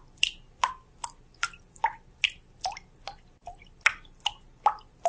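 Water dripping, about two or three drops a second, each a short plink at a slightly different pitch.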